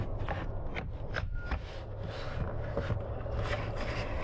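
Plastic center-console trim bezel being pried up by hand: scraping and rubbing of plastic on plastic, with a few sharp clicks as its metal retaining clips work loose. A steady low hum runs underneath.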